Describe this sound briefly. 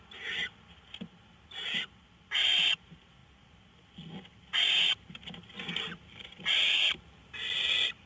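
Barn owl nestlings giving repeated hissing 'snore' calls, the food-begging call of barn owl chicks.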